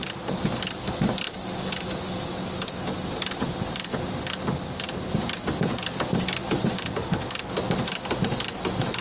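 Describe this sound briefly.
A 19 mm ratcheting box wrench clicking as it is worked back and forth to tighten a nut.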